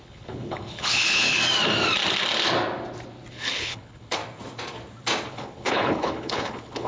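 Cordless drill driving screws through a sheet-metal ridge cap into the wooden frame: the motor runs for about a second and a half with its pitch climbing, then several short clicks and knocks follow, and the drill starts again near the end.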